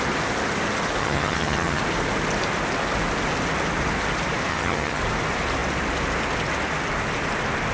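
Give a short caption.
A steady, even hiss of noise that sounds much like rain falling, with no speech or tones in it.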